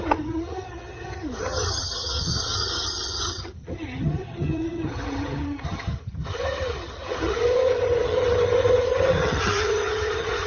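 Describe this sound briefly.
Huina RC excavator's small electric motors whining as the boom, arm and turntable move. The whine starts and stops over and over, often sliding down in pitch as a movement ends, and grows louder in a few stretches.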